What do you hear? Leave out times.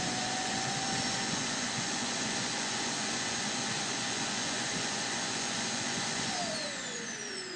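Roomba i7+ Clean Base emptying the robot's bin: its suction fan spins up with a rising whine and runs quite loud and steady, rushing air through the evacuation port into the bag.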